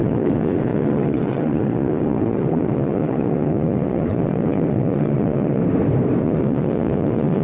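Steady wind and water noise around an open fishing boat, an even rushing with no distinct events.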